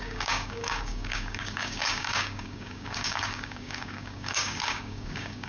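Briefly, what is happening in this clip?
Plastic Limcube skewb–2x2x2 hybrid twisty puzzle being turned by hand: about a dozen short, irregular clicks and clacks as its layers rotate and snap into place.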